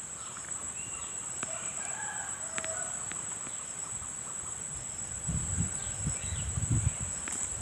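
Outdoor rural ambience: a steady high-pitched insect drone, with scattered bird calls over it. Low rumbling noise comes in about five and a half seconds in and again near the end.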